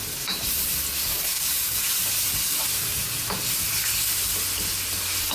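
Sliced onions and spices sizzling in hot oil in a wok as a spatula stirs them. A few sharp clicks sound where the spatula scrapes and taps against the pan.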